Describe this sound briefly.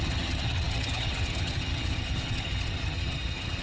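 Wind rushing over the camera's microphone while riding an air-cooled 250 cc motorcycle at speed, with the engine running underneath.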